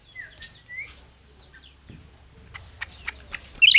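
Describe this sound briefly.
Small caged songbird chirping and twittering.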